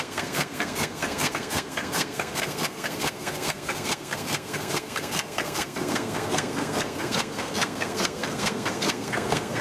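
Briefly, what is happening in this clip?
Heidelberg Speedmaster sheet-fed offset printing press running with sheets feeding through it.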